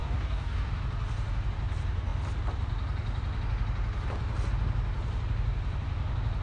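A steady, low engine rumble that holds at an even level throughout.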